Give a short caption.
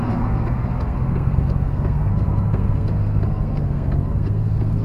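Vehicle engine heard from inside the cab while driving slowly.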